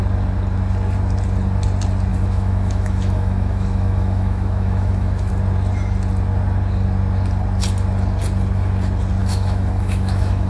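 Eating sounds of someone chewing fried chicken and sucking sambal off her fingers, with a few sharp wet clicks between about 8 and 10.3 seconds in. Under them runs a loud, steady low hum.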